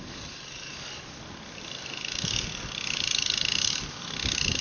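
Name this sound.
footsteps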